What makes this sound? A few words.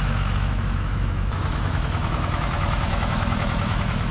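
tractor engine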